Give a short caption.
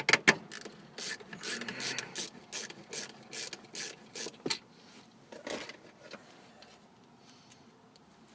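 A screwdriver turning the screws of a car's plastic overhead console, in several runs of rapid clicking with short pauses between.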